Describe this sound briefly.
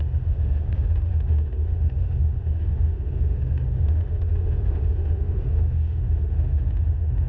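ATV engine running steadily while riding a dirt trail, picked up by a camera mounted on the machine, so a heavy low rumble of engine and vibration dominates, with a faint engine note wavering slightly above it.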